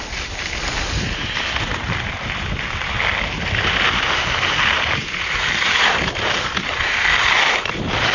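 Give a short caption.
Skis scraping and hissing over hard-packed snow while skiing downhill, with wind rushing over the action camera's microphone.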